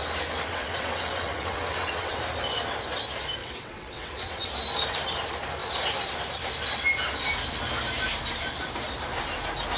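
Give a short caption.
Heavy diesel construction machinery running with a steady low drone, with high-pitched metallic squeals coming and going over it and a few short knocks.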